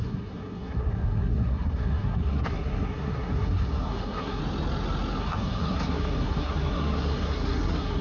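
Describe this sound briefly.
A truck engine idling steadily.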